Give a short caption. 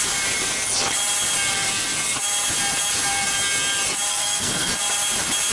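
Wood lathe spinning a blank while a turning tool cuts into the wood.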